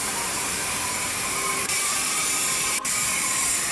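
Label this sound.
spray wand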